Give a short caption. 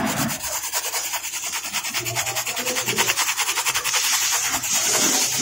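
Coloured pencil rubbing back and forth on paper in quick strokes as an area is shaded in grey, faint.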